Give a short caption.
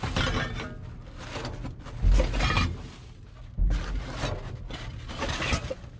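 Hands rummaging through trash in a dumpster: plastic bags and foam packing rustle and shift.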